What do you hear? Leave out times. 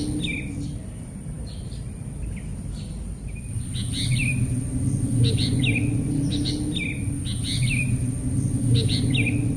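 Birds chirping, in spells of short repeated calls.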